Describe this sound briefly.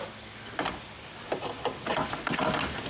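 Irregular clicks, taps and light rattles of plastic parts and cable being handled as the new sliding-door cable and tensioners are fitted around the drive spool of a Honda Odyssey power sliding door motor, over a faint steady hum.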